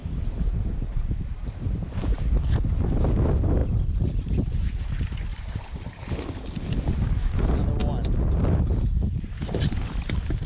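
Strong wind buffeting the microphone on an open boat, with choppy water slapping against the hull.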